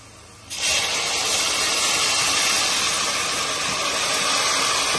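Tomato puree poured into hot oil and golden-browned onions in a steel kadai, setting off a loud, steady sizzle that starts suddenly about half a second in.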